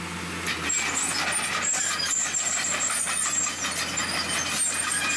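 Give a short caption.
Komatsu D41PX crawler bulldozer's diesel engine running steadily under load while its blade pushes crushed stone, with a dense stream of small clanks and knocks from the tracks and rocks.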